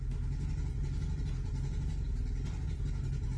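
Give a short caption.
Yamaha HPDI 200 hp V6 two-stroke direct-injection outboard idling steadily in neutral, running on only four cylinders because cylinders 2 and 3 are not firing (no spark).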